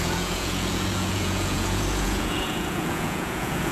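Honda TMX 125's single-cylinder four-stroke engine running at idle, a low steady hum that breaks up about two and a half seconds in.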